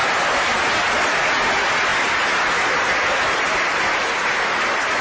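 Audience applauding in response to a joke, a dense steady clatter of many hands that eases slightly near the end.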